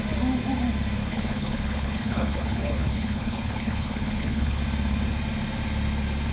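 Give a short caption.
Forklift engine running steadily with a low hum as it carries a heavy load.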